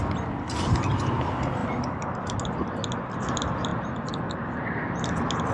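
A spinning reel being cranked to reel in line, giving a scatter of light, quick clicks over a steady hiss, with one dull knock about half a second in.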